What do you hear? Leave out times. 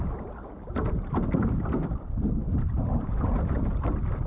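Wind buffeting the microphone over water lapping and splashing against the hull and float of a one-person outrigger canoe on open sea.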